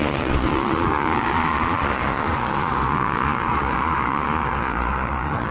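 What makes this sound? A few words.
car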